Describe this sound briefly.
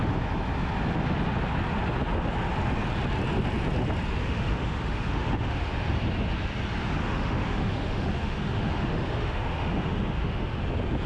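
Steady road noise from riding a motorcycle through city traffic: engine and traffic noise under a constant deep rumble.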